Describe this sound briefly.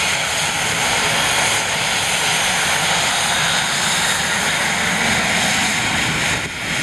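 Distant business-jet engine noise under gusting wind on the microphone.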